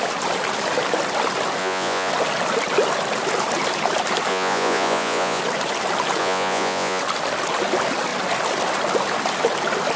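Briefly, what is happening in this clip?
Running water of a stream, trickling steadily without a break.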